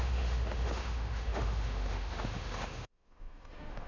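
Footsteps on a dirt forest trail: irregular crunching steps over a low steady rumble. The sound cuts off abruptly about three seconds in.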